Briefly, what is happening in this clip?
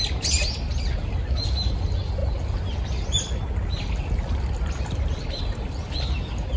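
Small birds chirping in the woodland, with short high calls scattered and repeating, over a steady low background rumble.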